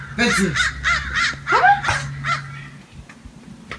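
A run of short, high-pitched animal cries, about three or four a second, for roughly two seconds before they stop.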